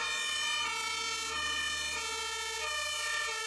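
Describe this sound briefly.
Several German two-tone emergency sirens from police cars and fire engines sound at once, overlapping out of step.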